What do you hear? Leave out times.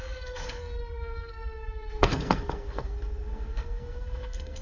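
Civil defense siren wailing.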